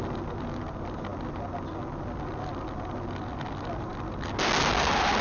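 Steady road and engine noise heard inside a car. About four and a half seconds in it breaks into a sudden crash as the car hits and its windshield cracks. A loud continuous rushing and scraping noise follows.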